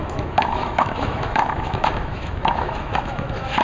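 One-wall handball rally: a string of sharp smacks, about half a second to a second apart, as the rubber ball is struck by hand and bounces off the wall and the court.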